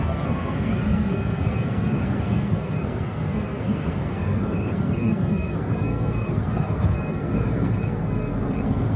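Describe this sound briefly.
City bus running, heard from inside the cabin.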